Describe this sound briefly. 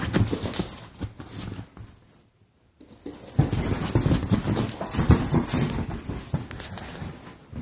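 Two Vizsla dogs play-fighting on a couch: scuffling and rustling in stretches.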